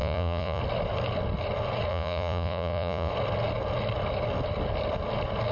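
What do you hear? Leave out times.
Wind rushing over a bike-mounted GoPro and road noise from a road bike rolling on asphalt at speed.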